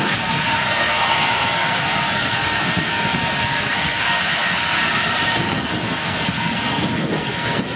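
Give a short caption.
The four Engine Alliance GP7200 turbofans of an Airbus A380 spooling up to take-off thrust.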